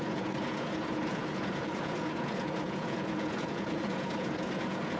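Tractor engine running steadily under load, driving a PTO-powered pump that churns and stirs sludge in a septic tank.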